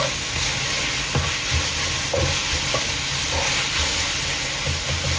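Sliced pork and garlic sizzling in a hot nonstick wok, stirred and scraped with a spatula, with a few short knocks of the spatula against the pan, the sharpest about a third of half a second in.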